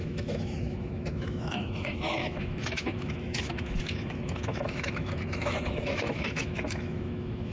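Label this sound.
cordless drill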